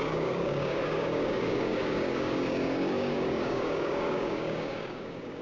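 Racing motorcycle engines running hard at speed. The pitch wavers and drops as they pass, then the sound dies away about four and a half seconds in.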